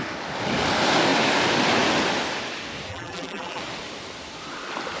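Small waves breaking and washing up a sandy beach on a flooding tide: a swell of surf about a second in that eases off, building again a little near the end.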